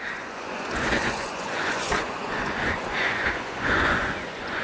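Footsteps crunching through dry grass and gravel at a steady walking pace, over the steady rush of a river.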